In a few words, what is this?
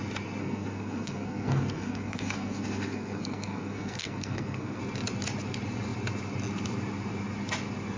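cardboard box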